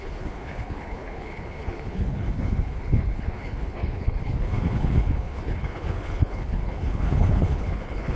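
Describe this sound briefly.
Wind buffeting the microphone over a steady low rumble of roller-skate wheels rolling on pavement, with a faint steady high whine.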